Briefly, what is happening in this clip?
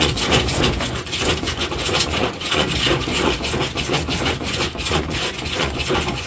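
Dog's claws scratching and scrabbling rapidly and continuously at a plastic pet-pen panel, a dense run of scraping strokes.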